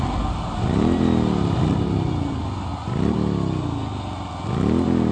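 Custom chopper motorcycle's V-twin engine revved three times. Each rev is a quick rise in pitch followed by a slower fall, and the sound fades toward the end.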